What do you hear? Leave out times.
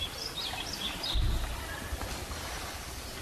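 Songbirds chirping in short bursts over quiet outdoor background noise.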